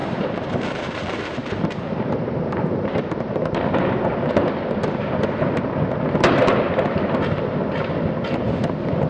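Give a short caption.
New Year's Eve fireworks going off all over a city: a constant rumble and crackle of many rockets and firecrackers, with frequent sharp bangs throughout.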